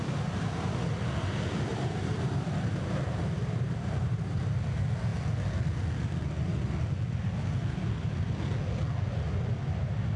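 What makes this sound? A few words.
jet engine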